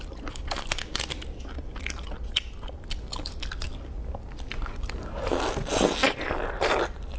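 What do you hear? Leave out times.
Cooked red shrimp being peeled and eaten, picked up by a clip-on microphone: many small clicks of shell cracking and being pulled apart, with crunching bites and chewing.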